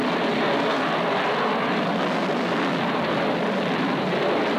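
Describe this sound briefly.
Avro Vulcan XH558's four Olympus turbojet engines making a loud, steady roar as the delta-wing bomber passes overhead and banks away.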